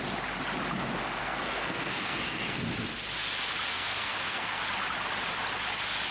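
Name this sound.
rain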